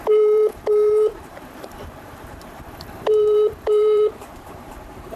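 Ringback tone of an outgoing phone call, played through the phone's speaker: a double beep at one steady pitch, repeated about three seconds later, while the call rings unanswered.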